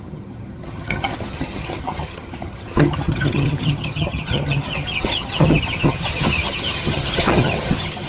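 A flock of young chickens peeping and clucking, their short high calls growing busier toward the end, with a sharp knock about two and a half seconds in and a couple of duller thumps later.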